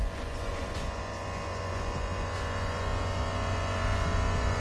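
Volvo FH truck's electric cab-tilt pump motor running steadily as it raises the cab, getting gradually louder.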